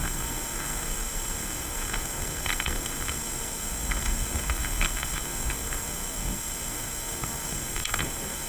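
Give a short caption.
Underwater ambience picked up through an underwater camera's housing.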